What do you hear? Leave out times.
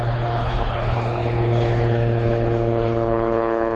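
Air Tractor AT-402 crop duster's Pratt & Whitney PT6A turboprop passing low overhead.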